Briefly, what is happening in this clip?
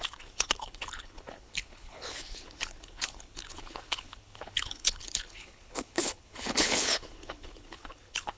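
Close-miked eating: chewing and biting of skewered meat in spicy sauce, with many small wet mouth clicks.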